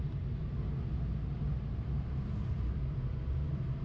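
2007 Ford F-350's 6.0-litre Power Stroke turbo-diesel V8 idling, heard from inside the cab as a steady, even low rumble.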